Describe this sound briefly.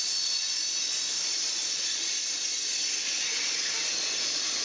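Covered hoppers and boxcars of a manifest freight train rolling past: steel wheels on rail making a loud, steady hissing rush.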